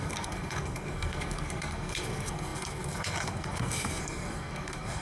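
Clear plastic packaging being handled: the plastic tray and the bag around a mini keyboard crackle and click irregularly as the keyboard is slid out.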